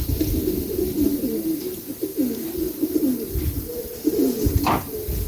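Many racing pigeons cooing at the loft at once, their overlapping low coos running on continuously. Low gusty rumbles come and go under them, and a single short sharp sound cuts in about four and a half seconds in.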